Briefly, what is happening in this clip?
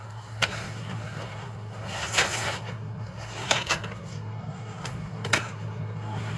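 RC scale crawler truck's electric motor and gears whining steadily at crawling speed. Scattered clicks and knocks from the tyres and chassis bumping over the logs.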